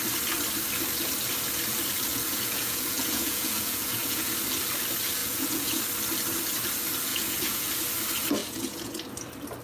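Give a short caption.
Kitchen tap running steadily into a sink, with a few light knocks of things being handled.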